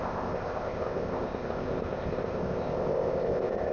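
Firefighting helicopter's rotor beating in a fast, even chop over a steady low hum, getting a little louder near the end.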